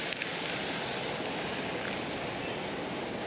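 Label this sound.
street traffic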